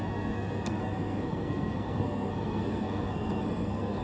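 Steady electrical hum from electric multiple-unit trains standing at the platform, with a few high, steady whining tones over a low drone and one faint click about a second in.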